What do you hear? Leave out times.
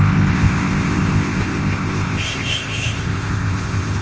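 Steady outdoor rumble and hiss of wind on the phone's microphone.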